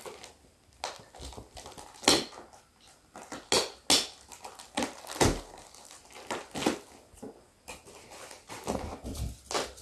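Packaging being opened and handled by hand: scattered faint rustles, crinkles and small knocks.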